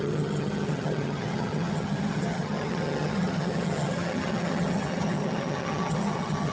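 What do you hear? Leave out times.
Odakyu 2000 series electric commuter train pulling away from the station, its wheels clacking over the rail joints while the traction motor whine rises slowly in pitch as it gathers speed.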